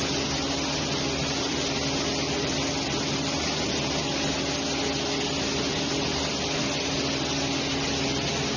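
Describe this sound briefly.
Machinery of a biodegradable-plastic (PLA/PBAT-starch) pelletizing line running steadily: a loud, even hiss with faint steady hums underneath.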